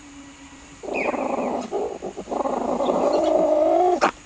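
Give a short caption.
Hens calling in their nest boxes.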